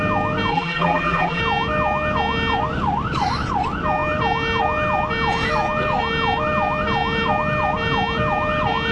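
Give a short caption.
Ambulance siren sounding a fast, continuous up-and-down warble, heard from inside the ambulance's cab while it drives at speed, with road noise underneath.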